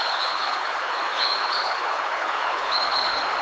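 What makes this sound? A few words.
birds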